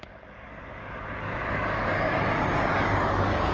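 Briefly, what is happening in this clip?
A passing vehicle.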